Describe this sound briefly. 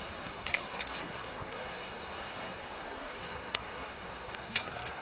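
Wood fire burning.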